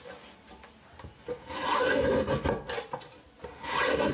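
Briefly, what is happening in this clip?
Guillotine paper cutter slicing through sheets of printed card. There are two short knocks early.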